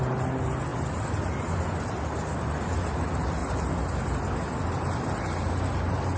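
Car engine running as a car moves slowly past, over steady low traffic rumble.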